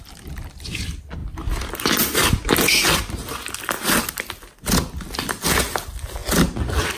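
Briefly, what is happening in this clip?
Hands squishing, stretching and folding a large mass of glossy slime mixed with clay and glitter, giving irregular sticky crackles and pops.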